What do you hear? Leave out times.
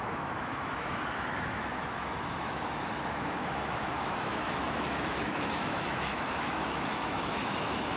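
Airbus A340-300's four CFM56 turbofan engines at approach power as the airliner flies low past on final approach.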